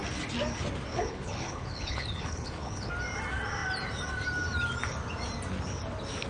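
A dog whimpering a few times, with birds chirping. A couple of sharp knocks come near the end.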